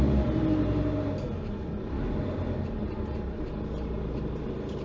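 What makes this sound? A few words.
bus engine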